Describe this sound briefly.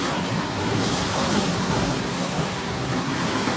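Small wind-driven waves washing and breaking along a lakeshore.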